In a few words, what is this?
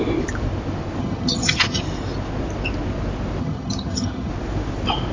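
cough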